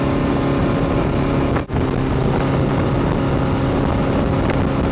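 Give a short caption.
Motorboat engine running steadily at towing speed, a constant low hum over the rush of wind and wake water.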